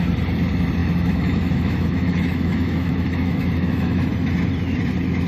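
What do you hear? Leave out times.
Kubota DC-70 combine harvester's diesel engine running steadily under load while harvesting rice, a constant low hum with mechanical noise.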